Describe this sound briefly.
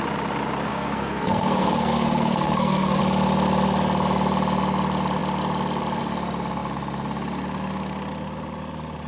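Piston engine of a Storch-type high-wing light aircraft.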